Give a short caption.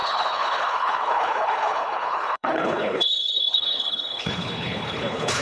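Sound of an indoor futsal match in an echoing gym: many voices shouting from players and spectators, with the ball thudding off feet and the hard court. Several brief, steady shrill tones come through, and the sound jumps a few times where the footage is cut.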